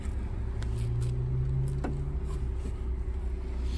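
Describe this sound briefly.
Steady low vehicle rumble.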